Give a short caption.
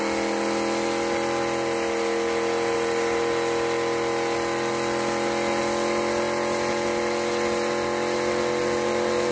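Vintage truck's engine held at high revs, spinning its tyres in a burnout.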